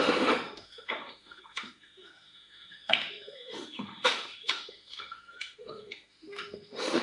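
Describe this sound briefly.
Close-miked eating by hand: wet chewing, lip smacking and squelching of mouthfuls of rice and chicken curry, in irregular clicks and short wet crackles.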